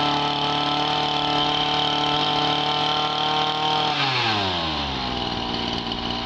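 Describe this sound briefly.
Kawasaki TG20 20cc two-stroke brush cutter engine test-run.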